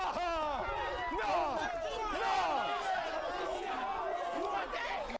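Overlapping voices of a crowd of men talking and shouting at once. The sound cuts off abruptly about five seconds in, then voices pick up again.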